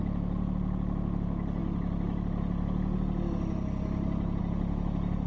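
Massey Ferguson GC1725M sub-compact tractor's three-cylinder diesel engine running steadily as the tractor is driven, heard from the operator's seat.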